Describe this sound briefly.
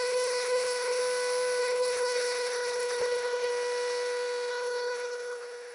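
Virutex trim router running at full speed with a steady high whine, routing a hinge recess into a door edge.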